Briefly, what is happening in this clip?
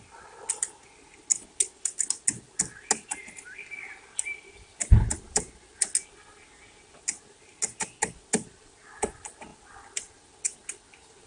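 Eurasian jay pecking at seeds in a wooden feeder tray: irregular sharp taps and clicks of bill on seed and wood.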